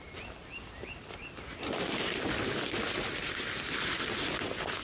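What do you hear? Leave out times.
Small birds chirp faintly.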